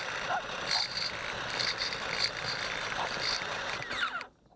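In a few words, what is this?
RC car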